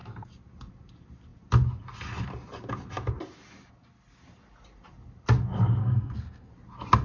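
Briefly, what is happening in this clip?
Hands handling a plastic Bluey toy bus and its figures.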